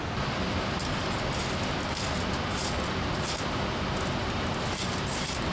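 Steady rushing background noise, with two quick knocks right at the start, then a scattered string of short, sharp scratchy sounds from hands working kindling in a fire pit.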